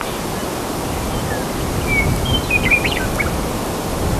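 Wind rumbling in gusts across open ground, with small birds giving scattered short high chirps and whistles, several in quick succession around the middle.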